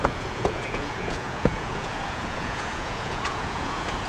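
Footsteps knocking on a wooden boardwalk, a few in the first two seconds and then stopping, over a steady outdoor wash of wind and distant beach voices.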